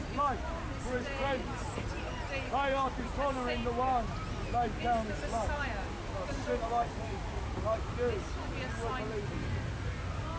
London, Great Britain. - Christmas in Trafalgar Square 2012-Crashed by a man with a different opinion.
Christmas in Trafalgar Square, London 2012. The whole ceremony crashed by a man with a different opinion about the celebration going on, shouting out his messages to the crowd. First a civilian and the salvation army followed him around the square then a police women on a horse. In the end a police car came and he gave up.
Recorded with a Zoom H4n.